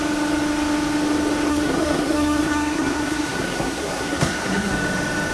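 Workshop machinery running steadily: a hum with one clear low tone and fainter higher whines. A single sharp click comes about four seconds in, after which the low tone drops away.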